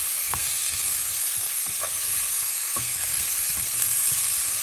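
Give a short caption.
Brussels sprouts, mushrooms, carrots and a kipper sizzling in olive oil in a frying pan, with a wooden spatula scraping and knocking as they are stirred.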